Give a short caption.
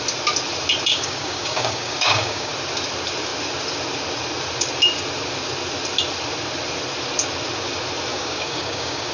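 A steel knife clicking and scraping against an aluminium kadhai as jalebis are turned over in hot oil, over a faint steady sizzle of frying.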